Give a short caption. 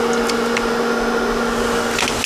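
Tandberg IS10 student cassette decks clicking as their transport mechanisms switch, over a steady electrical hum.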